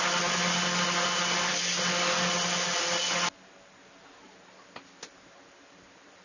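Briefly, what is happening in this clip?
Random orbit sander running steadily on pine stock, with a constant hum under the sanding noise.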